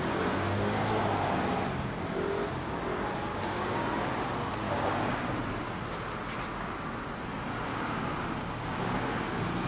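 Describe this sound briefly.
Small Honda Monkey motorcycle engine running at idle, steady and uneven.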